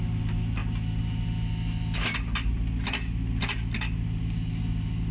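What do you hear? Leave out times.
Kubota U25 mini excavator's diesel engine running steadily while the boom and bucket are worked.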